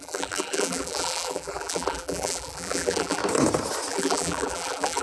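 Hands handling a small cardboard retail box and working its end flap open: irregular rustles, scrapes and light clicks of card, with a few sharper clicks.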